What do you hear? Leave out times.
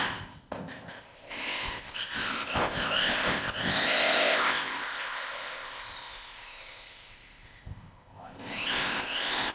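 Handheld power drill running in several stretches, its pitch rising and falling as it speeds up and slows, with scattered knocks and clicks between the runs.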